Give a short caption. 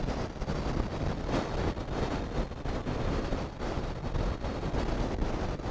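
Wind buffeting the microphone of a camera on the bow of a bass boat as it runs across the water: a loud, steady, deep rush.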